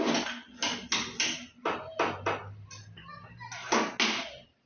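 A rapid string of sharp knocks and short scrapes as a tape measure and metal rule are handled and laid against a melamine-faced particleboard cabinet top for marking, with a faint low hum in the middle.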